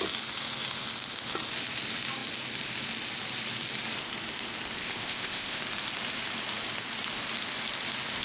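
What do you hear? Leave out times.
Thick pieces of black pork sizzling steadily on a slotted grill plate, the hiss of frying fat.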